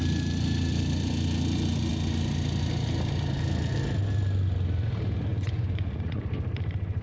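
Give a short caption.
Small gas engine of a golf-cart-style buggy running while driving, a steady low drone.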